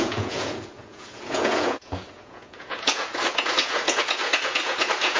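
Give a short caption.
A refrigerator-door ice dispenser runs in two short spells, dropping ice cubes into a plastic shaker cup.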